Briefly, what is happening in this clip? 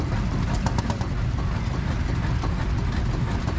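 Engines of vintage tractors and an old lorry running at low revs as they drive slowly past in a line, a steady deep rumble.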